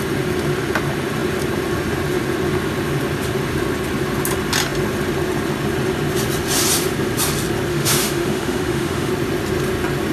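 Pot of water boiling hard on a gas burner: a steady bubbling and burner rush, with a few short scrapes of a wooden utensil stirring in the pot about halfway through.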